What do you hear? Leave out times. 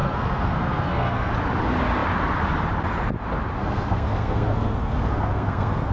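Steady traffic noise from cars on the Brooklyn Bridge roadway: a constant rush of tyres with a low engine hum.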